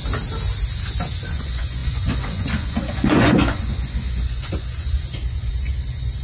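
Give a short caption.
Clunks and knocks as a Craftsman riding lawnmower is tipped over onto its side.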